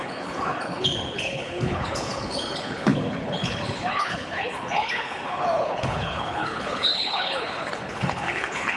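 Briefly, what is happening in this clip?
A basketball dribbled and bouncing on a hardwood gym floor, with short squeaks of shoes on the court, over the chatter of a crowd in a large echoing gym.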